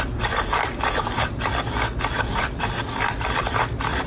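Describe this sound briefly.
Dry cat kibble clicking and scraping in a rapid, irregular stream of small hard ticks.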